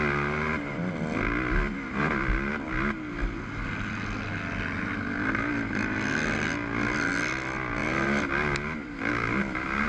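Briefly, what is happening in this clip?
A 450cc four-stroke single-cylinder race quad's engine heard up close, revving hard and shifting, its pitch climbing and dropping again and again. Sharp knocks are scattered through it.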